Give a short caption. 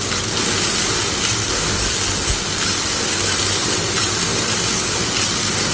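Pre-stretch turntable pallet wrapper running: a steady hiss of stretch film feeding off the carriage over a low motor hum as the turntable turns the pallet.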